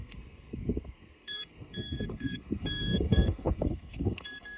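Handheld metal-detecting pinpointer beeping at one steady pitch in short and longer pulses as it is worked through loose dug soil, signalling metal close to its tip. The beeps start about one and a half seconds in, break off briefly and come back near the end, over low scraping and rustling of soil.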